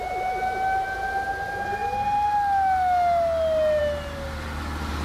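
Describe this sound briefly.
Police siren in yelp mode, warbling rapidly up and down.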